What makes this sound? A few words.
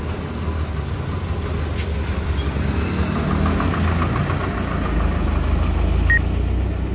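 vehicle engine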